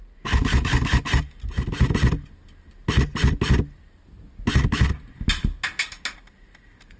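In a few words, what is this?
airsoft gun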